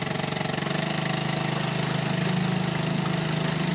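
Honda 2.4 air-cooled four-stroke outboard running warmed up, with a small amount of throttle applied so the engine note grows a little louder about halfway through. At this throttle its centrifugal clutch engages and the propeller starts to turn.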